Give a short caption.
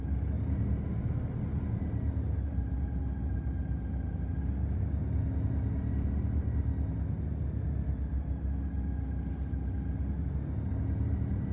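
City bus running, heard from inside the passenger cabin: a steady low rumble with a whine that slowly rises and falls in pitch as the bus speeds up and slows.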